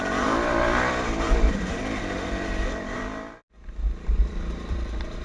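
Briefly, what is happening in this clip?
Kawasaki KX250F dirt bike's four-stroke single-cylinder engine revving up and down under riding load.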